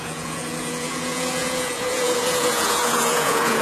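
An engine running with a steady hum that grows gradually louder.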